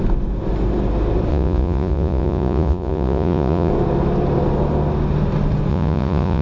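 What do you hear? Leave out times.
Renault Mégane RS250's turbocharged four-cylinder engine heard from inside the cabin while driven hard on track, revs climbing and falling, with tyre and road noise underneath.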